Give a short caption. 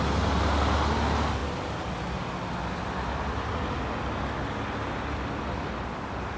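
Steady freeway traffic noise: tyres and engines of cars and trucks passing on a multi-lane highway.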